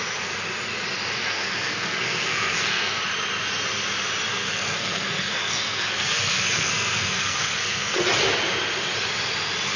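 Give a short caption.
1:10-scale electric RC cars racing, their motors giving a high whine whose pitch rises and falls as they speed up and slow down.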